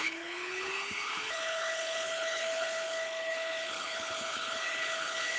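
Baseus A2 handheld car vacuum running with its brush nozzle on a carpet mat: the motor's whine rises in pitch, then about one and a half seconds in jumps to a steady high whine over a rush of suction air.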